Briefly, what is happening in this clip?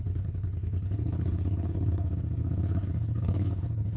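Polaris RZR Turbo four-seater's engine idling steadily, swelling briefly in a few short revs.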